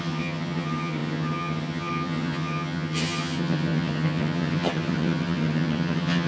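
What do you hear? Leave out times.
A truck engine running steadily in the background.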